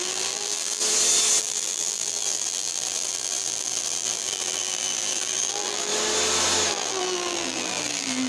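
Table saw motor switched on and running with a steady whine while a small board is crosscut on a plywood sled; near the end the motor's pitch falls as it winds down.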